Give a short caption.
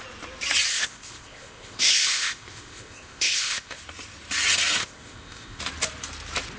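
The blade of a Cold Steel SR1 Lite folding knife cutting.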